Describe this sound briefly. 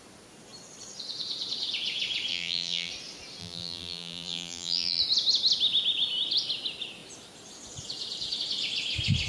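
Small songbirds singing.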